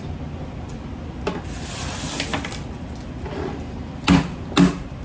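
Three hard knocks about half a second apart near the end, after some faint crackling of shell being handled: a can being banged on a hard-shelled Jonah crab claw to crack it open.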